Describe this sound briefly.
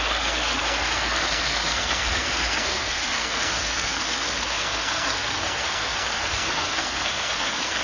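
Small waterfall and cascading mountain stream: a steady, even rush of water splashing over rock ledges. The rush dips briefly a few times as the view changes, and a low rumble runs underneath in the latter half.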